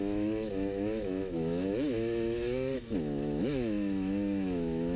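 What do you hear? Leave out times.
Dirt bike engine ridden hard through deep snow.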